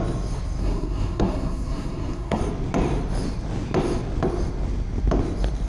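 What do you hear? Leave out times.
Stylus writing on an interactive touchscreen display.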